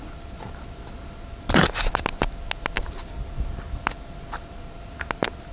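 Camera handling noise: a short rustle about one and a half seconds in, then a quick run of sharp clicks and knocks, with a few more near the end.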